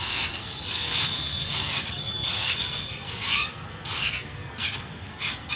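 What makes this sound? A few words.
scraping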